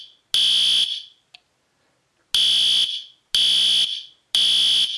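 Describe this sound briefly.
System Sensor P2R SpectrAlert Advance horn strobe sounding loud on its temporal low-volume setting. It plays the temporal-three fire evacuation pattern.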